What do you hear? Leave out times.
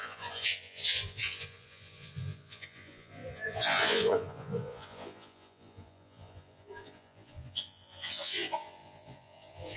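Fingertips crushing thin pieces of gym chalk into powder.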